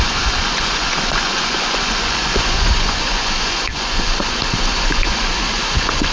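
Small rocky mountain creek running over stones: a steady rush of water with scattered drips and splashes, and one sharp click a little over three and a half seconds in.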